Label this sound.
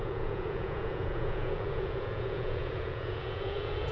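jet engine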